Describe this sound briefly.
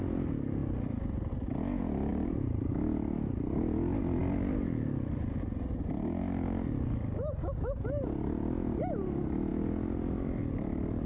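Yamaha YZ450FX's 450 cc single-cylinder four-stroke engine running as the dirt bike is ridden along a wooded trail, held at a fairly even throttle with small rises and dips.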